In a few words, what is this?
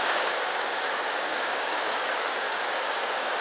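rain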